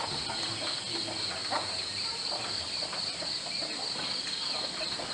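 Steady chorus of insects such as crickets, a continuous high-pitched trill, with a few faint short calls.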